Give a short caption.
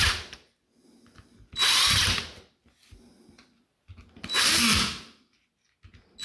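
A cordless power screwdriver driving the screws that close a DeWalt 18V XR battery case.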